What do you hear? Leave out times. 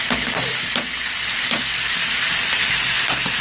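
Food frying in hot oil in a pan: a steady sizzle with sharp clicks or pops now and then.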